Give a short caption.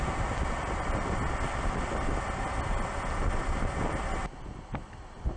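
Vehicles driving at speed on a highway: steady tyre and road noise with low engine rumble.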